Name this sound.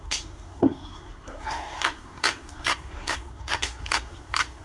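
pepper mill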